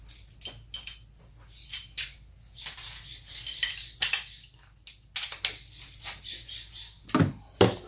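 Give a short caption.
Hand ratchet and socket clicking, with metal tools clinking and knocking against engine and exhaust parts, while working at a stubborn 13 mm fastener on the downpipe. Irregular clicks and short runs of clicking, with a few heavier knocks.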